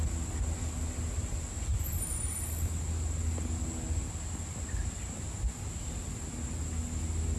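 Wind gusting through the backyard trees and buffeting the microphone: an uneven low rumble that rises and falls, with one brief louder bump about two-thirds of the way through.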